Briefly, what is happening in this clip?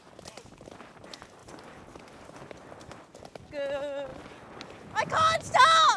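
Horses' hooves beating steadily on a dirt forest track as several horses are ridden along it. Three loud, high, wavering calls break through.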